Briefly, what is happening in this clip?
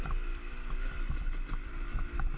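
Yamaha YZ250 two-stroke dirt bike engine, revving up and down continually as it is ridden along a rough trail, heard from a helmet-mounted camera. Frequent knocks and rattles from the bike come through.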